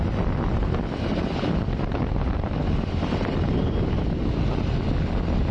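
Heavy wind buffeting the microphone of a moving motorcycle, a loud, unbroken rumbling rush that stays steady throughout.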